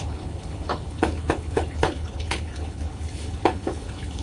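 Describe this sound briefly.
Cleaver chopping beef brisket on a wooden chopping board.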